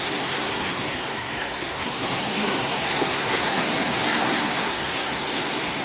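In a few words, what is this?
surf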